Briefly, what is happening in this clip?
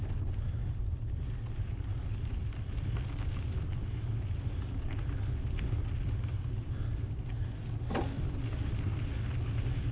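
Wind buffeting a GoPro's microphone during a bike ride, a steady low rumble.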